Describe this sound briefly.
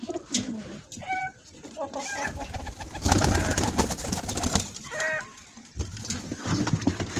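Domestic pigeons cooing in short scattered calls.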